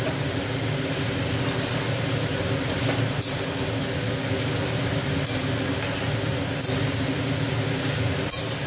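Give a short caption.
Steel spatula stirring and scraping a thick chicken-and-potato curry in a metal kadai, with scattered clicks and taps of the spatula against the pan.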